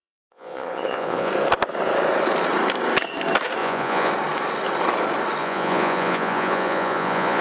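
Skateboard wheels rolling over smooth pavement, a steady rough rolling noise that starts about half a second in, with a few sharp clacks of the board along the way.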